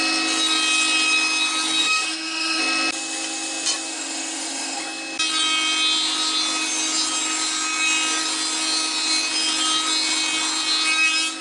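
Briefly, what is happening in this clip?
Spindle shaper running with a steady whine while its cutter shapes a moulding profile along wooden strips fed past it by a roller power feeder.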